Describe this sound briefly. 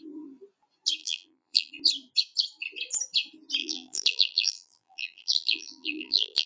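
Sparrows chirping in a fast, busy run of short notes, with fainter low calls underneath.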